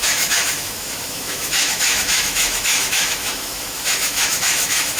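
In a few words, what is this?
lemon cutting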